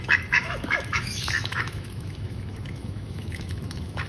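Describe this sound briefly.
Domestic ducks quacking.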